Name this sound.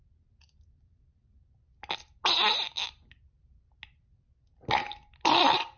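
gagging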